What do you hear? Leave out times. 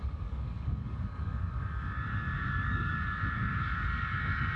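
Homemade ten-foot Aeolian harp with 20 fishing-line strings on a 3-inch plastic water pipe, sounding in the wind.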